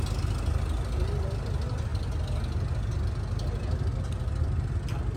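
1947 Farmall M tractor's four-cylinder engine running steadily at close range, a continuous low rumble.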